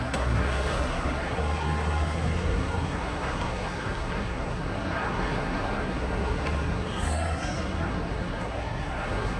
Rapallo, in front of train station - piazza ambience
a man watering a a flower bed in front of the station. heavy traffic at the road crossing. bells in the distance are played manually by a man in the church tower.